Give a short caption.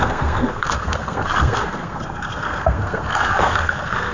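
Wind buffeting the microphone over water splashing and lapping against a small paddled outrigger boat, with a few knocks.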